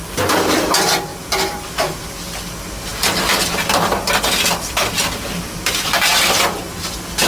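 Lumps of hot clinker from a steam locomotive's firebox scraping and clattering across the steel cab floor as they are cleared out, in separate scrapes and knocks about once a second over a steady low hum.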